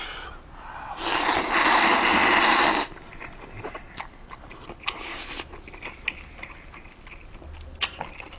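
A person slurps Chapagetti black-bean noodles, one long loud slurp about a second in, then chews with scattered small clicks.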